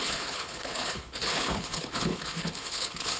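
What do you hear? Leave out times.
Thin 2-mil plastic bag rustling and crinkling in irregular bursts as it is handled and pulled over a packed frame.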